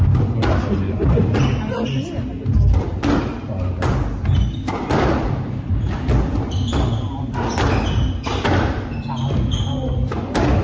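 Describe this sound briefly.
A squash rally.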